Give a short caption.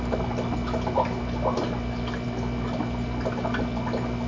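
Aquarium water trickling and dripping with many small scattered plinks, over a steady low hum from the tank's pump or filter.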